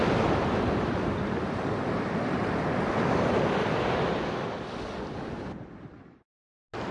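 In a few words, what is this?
ocean waves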